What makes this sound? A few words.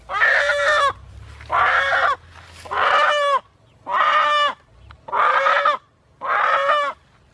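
chicken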